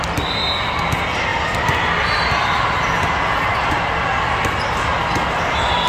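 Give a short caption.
Din of a large hall full of volleyball courts: constant crowd chatter with frequent sharp smacks and bounces of balls on the surrounding courts.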